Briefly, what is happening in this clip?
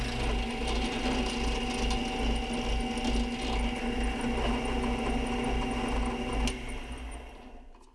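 Benchtop drill press running, its small bit cutting a lanyard hole through a taped wooden knife handle with a steady motor hum.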